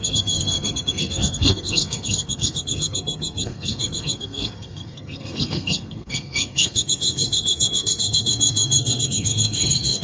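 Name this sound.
grosbeak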